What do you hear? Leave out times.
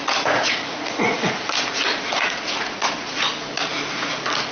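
Playing cards being dealt one at a time onto a stone tabletop.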